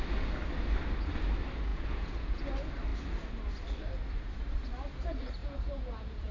Ershui Station, Changhua County - At the station platform
At the station platform, The train passed, The train arrived at the station, lunar New Year
Binaural recordings, Sony PCM D100+ Soundman OKM II
Changhua County, Ershui Township, 光聖巷25號, 15 February 2018